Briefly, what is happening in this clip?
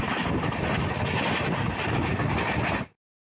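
Janshatabdi Express passenger train running steadily, a continuous rumble with dense rattle and clatter from the wheels on the rails.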